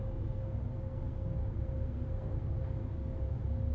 (binaural) a friend playing piano in a ballet practice room located in one of the attics of the Grand Theater. (sony d50 + luhd pm01 binaurals)
Poznań, Poland